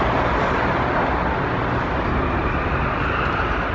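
Steady vehicle traffic noise, an unbroken hiss with a faint rise in pitch near the end.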